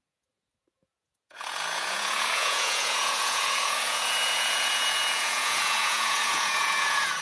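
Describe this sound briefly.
Electric chainsaw cutting into a tree trunk, its chain running through the wood with a steady, high, rasping whine.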